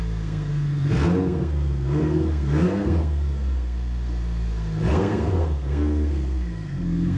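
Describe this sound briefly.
Toyota MR2 Spyder's swapped-in 2ZZ-GE 1.8-litre four-cylinder engine.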